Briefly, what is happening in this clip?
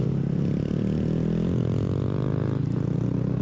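Honda Grom's 125 cc single-cylinder motorcycle engine running on the move.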